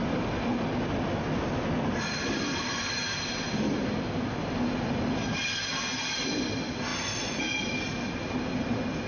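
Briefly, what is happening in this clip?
InterCity 225 Mark 4 coaches rolling slowly round a sharp curve, their wheels squealing against the rail in high tones that come and go over a steady rumble.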